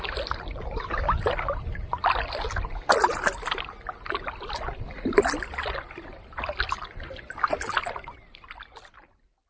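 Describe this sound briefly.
Kayak paddle strokes.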